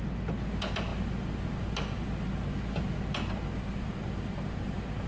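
About six short, light clicks, scattered unevenly and a pair close together just after half a second in, over a steady low hum.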